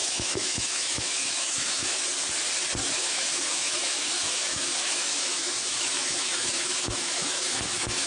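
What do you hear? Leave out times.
Ground beef sizzling in a non-stick skillet as a steady hiss, with scattered clicks and taps of a utensil breaking up the meat against the pan.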